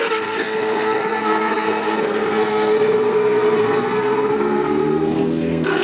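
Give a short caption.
Car engine held at high revs, with tyres squealing during drifting. The pitch wavers and glides up and down, with a few abrupt changes along the way.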